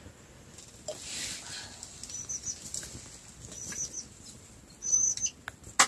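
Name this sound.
blowpipe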